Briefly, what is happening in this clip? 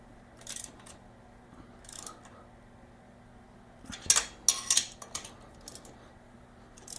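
Hand ratchet clicking in short, scattered bursts.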